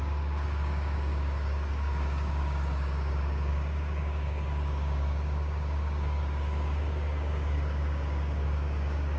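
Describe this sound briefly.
Komatsu D60P bulldozer's diesel engine running with a steady, unchanging low drone, a faint thin high whine riding above it.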